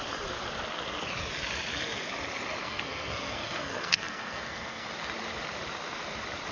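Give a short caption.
Steady outdoor background noise.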